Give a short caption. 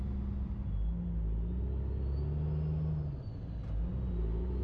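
Cummins ISX diesel of a 2008 Kenworth W900L heard from inside the cab, accelerating up through the gears.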